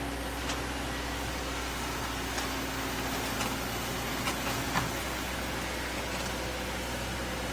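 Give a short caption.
Heavy truck engine running steadily at low revs.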